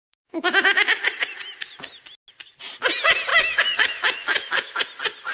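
High-pitched human laughter in rapid ha-ha pulses, in two fits with a short break about two seconds in.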